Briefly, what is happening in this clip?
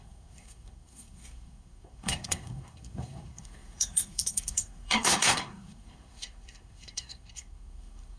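Metal hand tools, a torque wrench and socket, clicking and clinking against the cylinder head nuts of a Citroën 2CV engine as they are tightened.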